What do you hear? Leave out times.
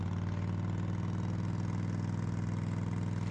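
Diesel engine of heavy paving equipment running steadily under load while millings are laid.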